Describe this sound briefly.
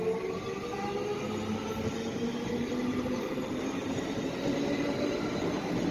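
R211T subway train accelerating away from a station: the traction motors whine in several tones that climb steadily in pitch, over wheel and rail clatter.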